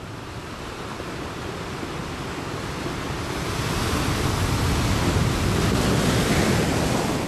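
Rushing noise of sea surf that swells over about five seconds, loudest past the middle, and falls away just before the end.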